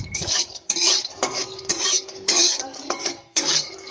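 Metal spatula scraping and stirring peanuts around a kadai as they roast, in repeated short strokes about twice a second.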